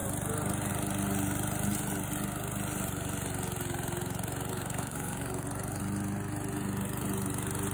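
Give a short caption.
PowerSmart 144cc four-stroke single-cylinder mower engine running steadily under load as the walk-behind mower is pushed across the lawn.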